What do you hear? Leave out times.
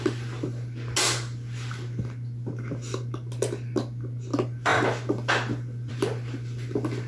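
Puppy chewing a Kong Squeezz Crackle Bone: irregular crunchy crackles and clicks as its teeth squeeze the toy.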